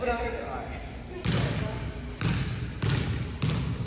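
A basketball bouncing on a hardwood gym floor four times, starting about halfway in, the last three bounces coming quicker than the first two. Each bounce is a sharp thud with a short ring in the gym.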